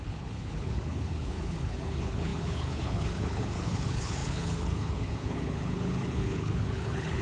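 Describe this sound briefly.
Road traffic.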